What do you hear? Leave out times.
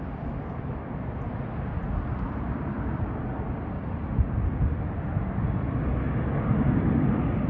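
Embraer E175 airliner's twin GE CF34 turbofans at takeoff thrust during the takeoff roll.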